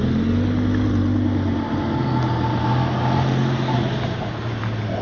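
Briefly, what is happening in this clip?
Car engine running with a steady low drone.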